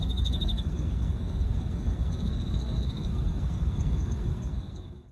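Insects trilling outdoors: a steady high-pitched drone with louder rapid pulsing trills twice, over a low background rumble. The sound fades out near the end.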